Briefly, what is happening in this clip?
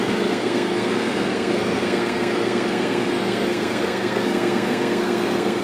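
Laser cutter running as it cuts half-inch birch: a steady machine hum and rush of air.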